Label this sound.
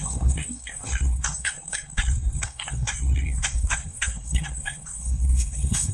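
bird chicks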